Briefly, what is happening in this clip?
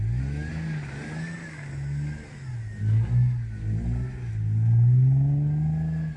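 Audi A4 B6 3.0 V6 quattro engine revving hard again and again, its pitch rising and falling with each burst of throttle as the car is driven in donuts and slides on snow.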